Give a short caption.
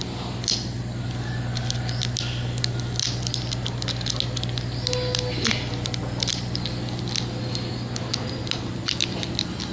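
A person eating a snack close to the microphone, handling its plastic wrapper: irregular sharp clicks, crinkles and mouth smacks over a steady low hum.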